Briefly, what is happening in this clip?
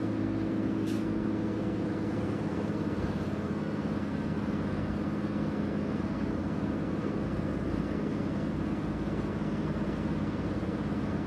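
Inside the cabin of a JR Hokkaido H100 (DECMO) diesel-electric railcar under way: a steady engine drone with wheel and rail rolling noise as the train runs along the line.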